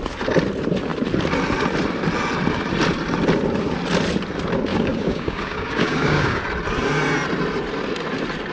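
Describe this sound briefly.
2023 KTM Freeride E-XC electric dirt bike riding a dirt forest trail: continuous tyre and rolling noise over dirt, leaves and twigs, with frequent knocks and rattles over bumps.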